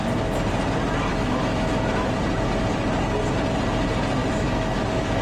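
Passenger motor boat Moskva-117's diesel engine running steadily under way: a constant drone with a steady whine over it.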